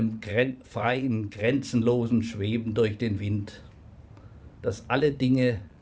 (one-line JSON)
{"title": "billmuthausen - im freien", "date": "2009-08-18 16:47:00", "description": "Produktion: Deutschlandradio Kultur/Norddeutscher Rundfunk 2009", "latitude": "50.29", "longitude": "10.79", "altitude": "288", "timezone": "Europe/Berlin"}